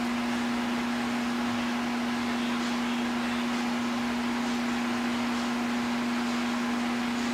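A steady machine hum: one constant low tone over an even hiss, unchanging throughout.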